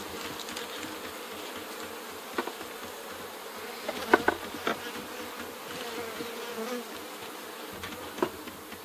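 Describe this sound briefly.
Honeybees buzzing around an open Langstroth hive in a steady hum, with a few short knocks as the wooden hive parts and the cover are handled and set back in place.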